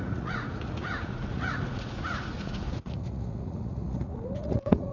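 Five harsh bird caws, each falling in pitch, about half a second apart in the first half. Near the end a short rising tone is followed by a single sharp click, the loudest sound.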